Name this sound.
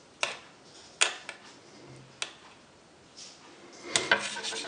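cutlery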